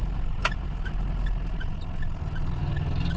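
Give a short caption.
Steady road and engine rumble inside a moving car's cabin.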